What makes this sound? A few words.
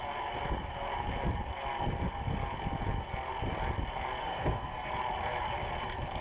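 wind noise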